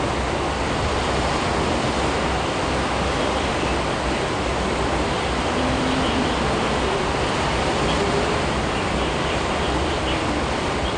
本福村, Hsiao Liouciou Island - Birds singing
Birds singing, Traffic Sound, Sound of the waves
Zoom H2n MS +XY